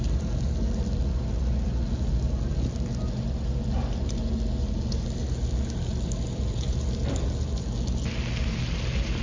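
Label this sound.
frying meat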